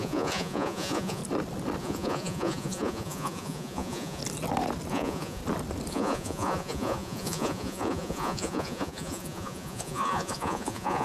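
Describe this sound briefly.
Chalk lumps being bitten and chewed close to the microphone: a run of sharp, irregular crunches and grinding chews.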